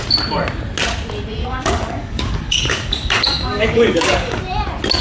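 Badminton rally: sharp racket strikes on the shuttlecock about once a second, with rubber-soled court shoes squeaking on the wooden floor several times, all echoing in a large hall.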